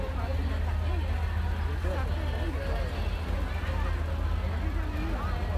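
Low, steady engine noise of vehicles going past, with many people talking at once over it.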